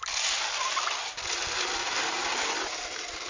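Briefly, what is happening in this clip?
Dry feed poured from a plastic scoop into a wooden trough.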